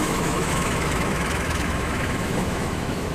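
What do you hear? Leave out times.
Passenger train passing close by at speed.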